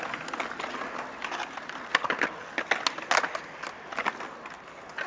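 Skateboard wheels rolling on smooth concrete, with a scattering of sharp clacks as boards hit the ground, bunched in the middle and near the end.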